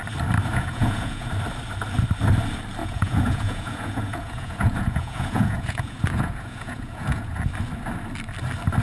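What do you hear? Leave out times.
Wind buffeting the microphone, with water rushing and splashing along the hull of a small sailboat moving fast, and irregular low thumps as the hull slaps through the waves.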